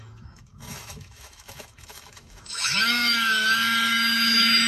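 Homemade mini drill's brushless DC motor starting about two and a half seconds in, rising in pitch as it spins up, then running free at a steady high whine with several tones. Before that, only faint small handling noises.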